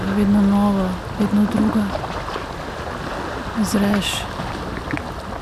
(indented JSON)
{
  "title": "pier, Novigrad, Croatia - still poem",
  "date": "2013-07-18 21:43:00",
  "description": "variation on Lepa Vida",
  "latitude": "45.31",
  "longitude": "13.56",
  "timezone": "Europe/Zagreb"
}